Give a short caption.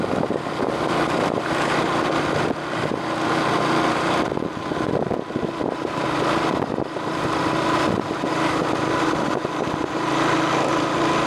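Small motorbike engine running steadily at cruising speed, with frequent short knocks and rattles throughout.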